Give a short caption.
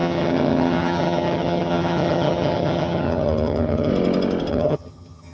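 Gas-powered leaf blower running steadily at high throttle.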